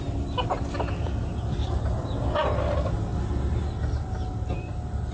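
Silkie rooster clucking softly: a few short clucks near the start and a louder one about two seconds in, over a steady low rumble.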